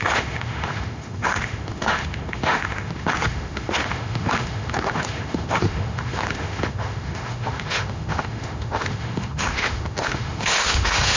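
Footsteps walking over dry grass and leaf litter at about two steps a second, getting louder near the end.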